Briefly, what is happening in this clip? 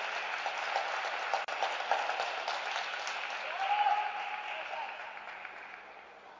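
Small audience applauding with a few calls of cheering.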